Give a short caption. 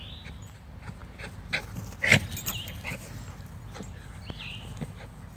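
Small Schipperke dog making short, sharp yips and barks while it plays with a toy.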